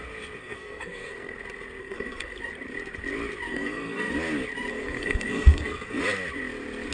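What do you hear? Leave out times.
Dirt bike engine revving up and down over and over as it is ridden along a rough trail, with a few sharp thumps over bumps.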